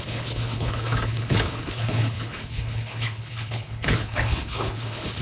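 A cloth rubbing thick wax into the dry wood of an antique bed crown frame, with a few light knocks against the frame and a steady low hum beneath.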